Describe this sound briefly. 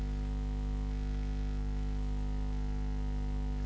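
Steady electrical mains hum with a stack of overtones, picked up on the recording.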